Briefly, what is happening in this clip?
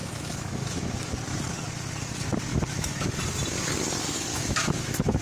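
Riding on a motorcycle through street traffic: a steady, loud rumble of engine, road and wind noise on the phone's microphone.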